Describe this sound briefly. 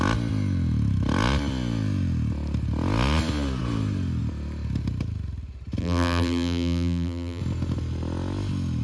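Hero Xpulse 200's single-cylinder engine, fitted with a Norifumi Noctus T5 aftermarket exhaust, revved in repeated throttle blips, each rising and falling in pitch.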